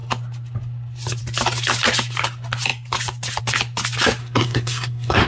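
A deck of tarot cards being shuffled by hand: a rapid run of papery clicks and rustles, ending with a sharper tap of the cards near the end.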